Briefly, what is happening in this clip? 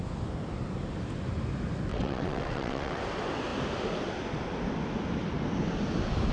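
Ocean surf breaking on a beach.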